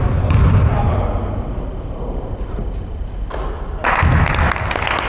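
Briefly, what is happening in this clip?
A basketball bouncing and being dribbled on a hardwood gym floor, heard as repeated sharp knocks and thuds, with voices calling out in the gymnasium.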